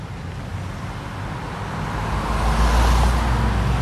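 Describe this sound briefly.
Road traffic moving off across a railroad crossing.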